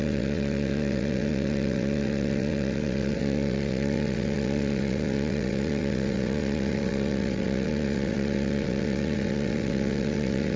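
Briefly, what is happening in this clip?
Small gasoline engine driving a water pump for jet-drilling a well, running steadily.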